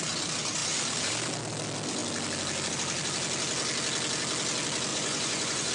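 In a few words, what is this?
truck engine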